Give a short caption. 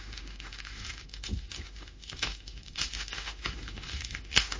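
Clear plastic bag crinkling and crackling as it is handled and pulled open to unwrap a bare circuit board, with irregular sharp crackles and a few louder snaps.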